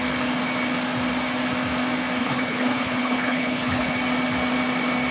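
Stand mixer motor running steadily at high speed, its whisk beating egg yolks as hot sugar syrup is poured in, with a constant hum.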